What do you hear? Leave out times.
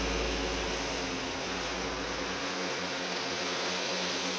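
Riding lawn mower's small engine running steadily while it mows, its deck driven by a newly fitted belt.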